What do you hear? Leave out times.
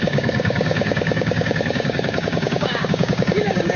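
Fishing boat's engine running steadily, a fast, even pulsing chatter.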